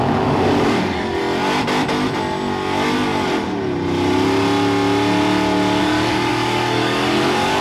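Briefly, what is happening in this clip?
2011 Ram 1500 pickup idling.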